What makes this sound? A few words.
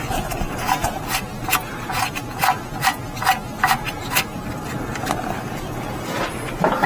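drain plug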